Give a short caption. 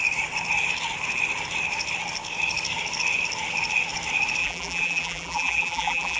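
Spinning reel being cranked by hand.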